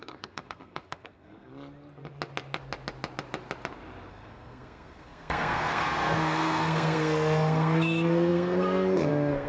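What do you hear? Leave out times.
A VW Golf 6 GTI's turbocharged four-cylinder accelerates hard away, its engine note climbing again and again through the gears. As it fades, there is a long fast string of sharp pops.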